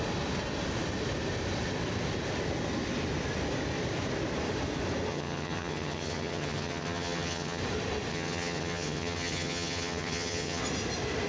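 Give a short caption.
A long CSX freight train's cars, covered hoppers and tank cars, rolling past at speed.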